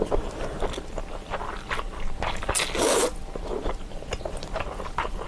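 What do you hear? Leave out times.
A person slurping spicy jjamppong noodles into the mouth in several loud, noisy bursts, with close-miked chewing and small wet mouth clicks in between.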